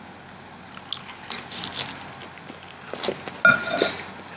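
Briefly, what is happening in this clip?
A person chewing a mouthful of raw kale salad: soft, irregular crunching and wet mouth sounds.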